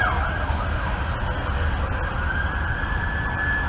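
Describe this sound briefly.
Emergency vehicle sirens wailing, with more than one siren overlapping.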